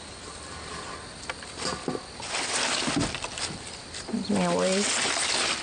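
Rustling of turnip greens and small clicks of a knife as turnips are trimmed by hand, with a soft thump about halfway through. A brief bit of voice comes near the end.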